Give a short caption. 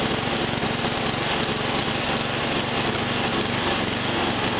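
Craftsman LT11/36 riding lawn tractor engine running steadily as the tractor drives across the lawn.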